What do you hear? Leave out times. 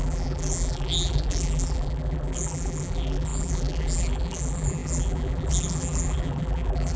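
Many birds chirping, a scatter of short high calls and quick falling notes, over a steady low outdoor rumble.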